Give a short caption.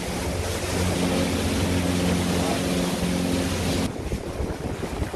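Motorboat engine running under way, with a steady hum.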